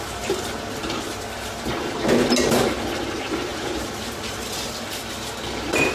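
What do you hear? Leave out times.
Steady water noise, with a few sharp clinks and knocks of pots and utensils.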